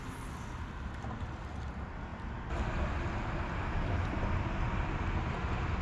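Steady outdoor noise: a low, fluttering rumble with a hiss over it that grows louder about two and a half seconds in.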